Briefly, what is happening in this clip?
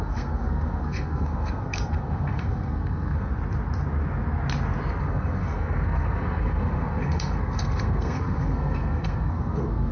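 Hands working a plastic phone-holder clamp on a camera mount, tightening it: irregular small plastic clicks and snaps over steady low handling noise.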